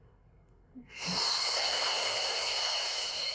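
A long, steady breath blown out through the mouth, starting about a second in and lasting about three seconds. It is a deliberate Pilates exhale, made while drawing the abdominal muscles in.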